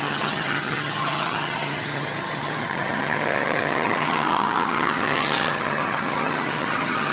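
A motor vehicle passing: a steady rumble that swells about halfway through and then fades.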